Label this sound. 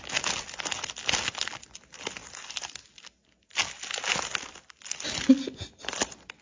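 plastic bag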